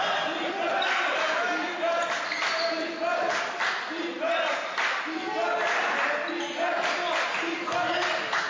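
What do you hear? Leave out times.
Basketball bouncing on a gym's hardwood court as it is dribbled and played, among voices of players and spectators, echoing in a large hall.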